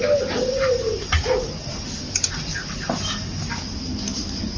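A dove cooing faintly: one three-part coo in the first second and a half. After it come a few faint light clicks.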